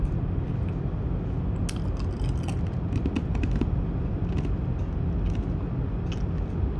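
Scattered light clicks and taps, like typing on a computer keyboard, some bunched together about two seconds in, over a steady faint hum.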